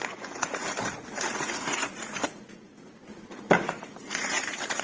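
Packaging crinkling and rustling with small clicks as the microphone is unpacked by hand, easing off for about a second midway, with one sharp knock about three and a half seconds in.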